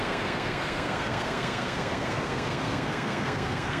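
White water pouring steadily over a concrete weir spillway, a loud, even rush of water.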